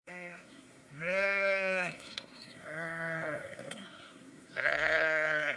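Sheep bleating: three drawn-out bleats, about a second and a half, two and a half, and four and a half seconds in, after a half-second gap of silence at the start.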